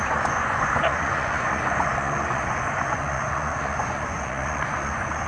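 Steady roadside ambient noise: an even hiss with a low hum underneath and no siren.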